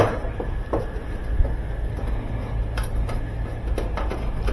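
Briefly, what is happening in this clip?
Scattered clicks and light metallic knocks of a hand screwdriver and screws against a washing machine's sheet-metal base frame.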